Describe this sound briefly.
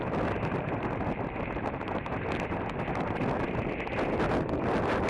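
Loud wind buffeting the camera microphone: a steady rumbling rush broken by rapid, uneven crackling thumps.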